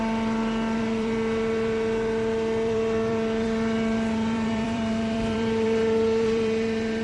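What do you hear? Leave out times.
Hydraulic cardboard baler's power unit running: the electric motor and hydraulic pump give a steady, even-pitched hum.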